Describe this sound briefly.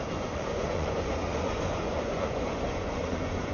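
Freight cars of a CSX mixed freight train rolling past, steel wheels running steadily over the rails, with a few brief high squeals.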